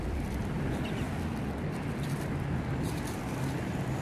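Steady low rumble of outdoor background noise, with a faint hum coming up near the end and a few faint high ticks.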